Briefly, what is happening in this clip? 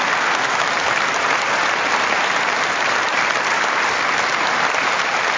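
A large audience applauding steadily and without a break: a standing ovation.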